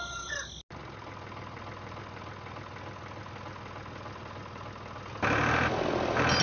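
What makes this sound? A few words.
electric motor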